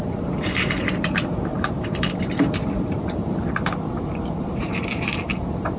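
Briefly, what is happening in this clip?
A cat eating from a bowl, crunching its food in short bouts of crisp clicks.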